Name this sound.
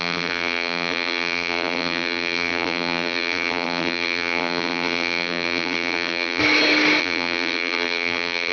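hand mixer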